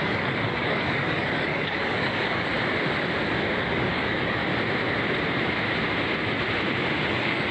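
Surf breaking and washing against the rocks of a boulder breakwater, with wind on the microphone: a steady, loud rushing noise.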